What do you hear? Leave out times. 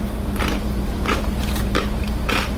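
A crunchy spiced umbrella cookie being bitten and chewed.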